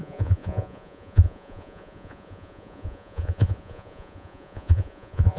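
Typing on a computer keyboard: irregular keystrokes in short clusters, separated by pauses of a second or more.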